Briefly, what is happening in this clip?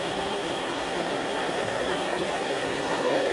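Steady running noise of a passenger train heard from an open coach door as it rolls into a station: wheels rumbling and rattling over the rails, with a faint steady whine.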